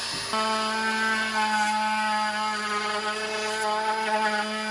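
Bosch trim router running steadily as it cuts a small roundover along the edge of a solid sequoia tabletop. Its steady, even whine steps up in loudness about half a second in as the bit bites into the wood.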